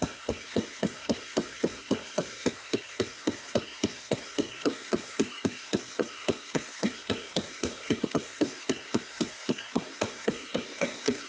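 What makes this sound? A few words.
mallet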